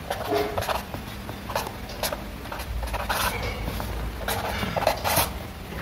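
Pen scratching on paper in short strokes, drawing arrows, circles and tick marks, with a longer stroke near the end.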